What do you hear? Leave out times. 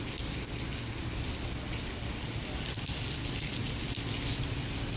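Dry-dock ambience.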